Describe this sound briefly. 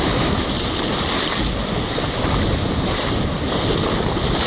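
Turbulent water rushing and churning past a concrete wall, a steady loud roar.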